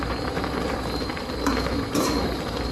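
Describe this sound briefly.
Mustard greens simmering in an aluminium kadai with a steady low hiss, stirred by a steel ladle that clinks against the pan a few times.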